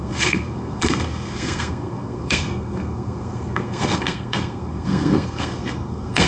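Wooden rolling pin being rolled over cookie dough on a metal baking pan, with a handful of sharp clicks and knocks a second or more apart as the pin and its handles clack against the pan, the loudest near the end.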